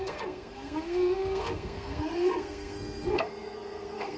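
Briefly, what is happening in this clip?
Toyota 6FBRE12 battery-electric reach truck's electric motors whining, the pitch rising and falling again and again as it drives and manoeuvres, with a few sharp clicks.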